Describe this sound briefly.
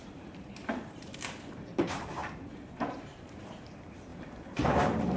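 Old wooden roof boards and battens being pulled and broken loose by hand: a string of sharp cracks and knocks of timber.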